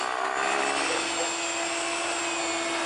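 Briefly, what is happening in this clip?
Electric ducted fan of a radio-controlled F-16 model jet whining in flight, its pitch sliding and its loudness swelling and fading as it passes back and forth, several times.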